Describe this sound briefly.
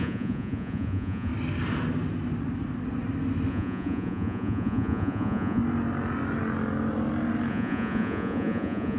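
Dirt-track Hobby Stock race car engines running around the oval, the steady drone swelling and easing as the cars circle.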